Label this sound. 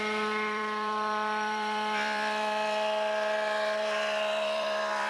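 thickness planer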